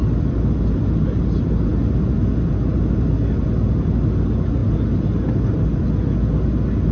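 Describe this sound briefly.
Cabin noise inside a Boeing 737-700 during the approach: the steady low roar of its CFM56-7B engines and the air rushing over the fuselage, unchanging throughout.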